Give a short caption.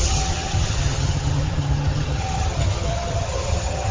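Orion VII CNG transit bus engine running, a steady low rumble with a whine that rises and falls slowly in pitch.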